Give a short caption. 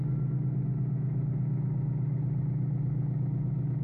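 EMD SW9 switcher locomotive's 12-cylinder EMD 567B diesel running loudly as it moves past.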